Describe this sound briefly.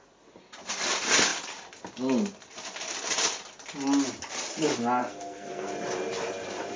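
Tricity Bendix AW1053 washing machine on its pre-wash.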